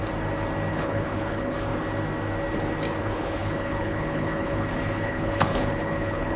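Steady background hum with a faint high whine, and two faint clicks of the laptop's plastic base panel being pried at, one about two and a half seconds in and one about five and a half seconds in.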